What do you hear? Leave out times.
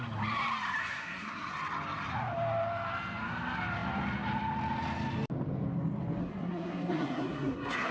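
Drift cars sliding through a corner in tandem: engines revving up and down over and over while the tyres squeal.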